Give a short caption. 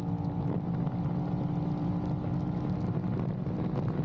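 Aprilia RS660's parallel-twin engine through a Mivv Delta Race exhaust, ridden at highway speed: a steady engine note that eases off.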